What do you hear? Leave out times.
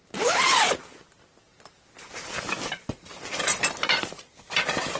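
Someone rummaging through a croquet bag, the gear inside knocking, clattering and clinking in irregular bursts with short pauses between.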